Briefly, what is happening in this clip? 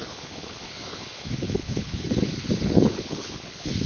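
Wind buffeting a handheld phone's microphone in irregular low gusts, with leaves rustling.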